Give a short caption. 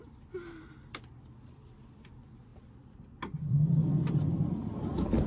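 A few light clicks and knocks.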